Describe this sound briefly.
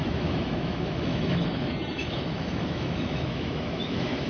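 Loaded autorack freight cars rolling past with a steady rumble of steel wheels on rail. Thin, high wheel squeals rise over it now and then.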